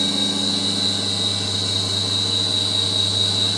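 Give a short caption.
Electric motor and pump of a Coriolis-force demonstration model running steadily, with a low hum and a high whine, as it drives the rotating disc and its liquid jets.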